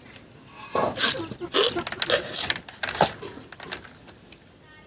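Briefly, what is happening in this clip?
A small knife cutting through a green papaya and scraping out its seeds over a woven bamboo tray.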